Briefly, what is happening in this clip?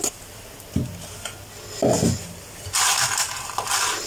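Kitchen handling sounds: a couple of knocks.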